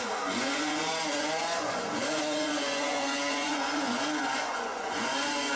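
Two-stroke chainsaw running at high revs, its pitch dipping briefly a few times as the chain bites into the wood and bogs the engine, then climbing back.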